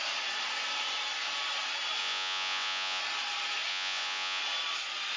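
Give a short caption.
Handheld circular saw making a long rip cut through a wooden board.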